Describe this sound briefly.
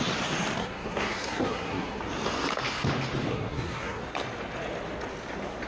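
Ice hockey skates scraping and carving across the ice, with several sharp clacks of sticks and puck.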